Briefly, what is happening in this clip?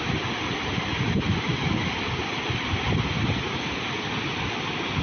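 Heavy jets of water from a row of big drainage pumps' outlet pipes gushing and crashing into a river, a steady loud rushing roar. Gusts of wind buffet the microphone several times.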